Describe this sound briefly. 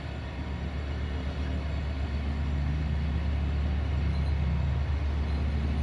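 Railway locomotive running in a station.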